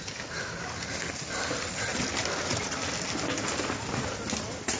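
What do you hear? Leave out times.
Mountain bike passing close on a dry dirt trail: tyres crunching over loose dirt and stones, growing louder as the rider nears.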